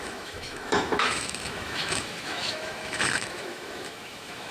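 Wooden upper kitchen-cabinet doors being opened and shut by hand, giving a few sharp clicks and knocks: about a second in, near two seconds, and a louder cluster a little past three seconds.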